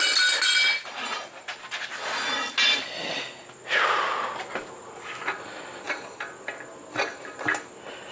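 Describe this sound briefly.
Steel parts of a manual mini tire changer and its bar clinking and clattering against each other and the steel wheel rim as they are handled.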